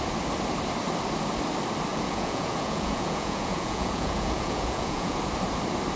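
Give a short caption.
Stream water rushing steadily.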